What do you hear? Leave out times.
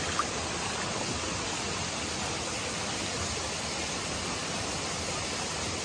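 Steady rush of a shallow mountain stream flowing over rocks and a small cascade.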